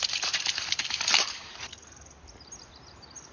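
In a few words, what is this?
footsteps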